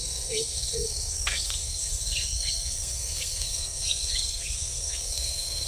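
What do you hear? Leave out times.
Rural field ambience: a steady high insect drone with repeated cricket-like trills, and birds giving short downward-sliding calls.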